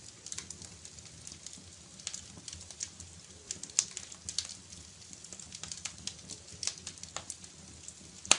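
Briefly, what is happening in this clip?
Wood fire crackling in a fireplace: irregular small pops and snaps over a faint low rumble.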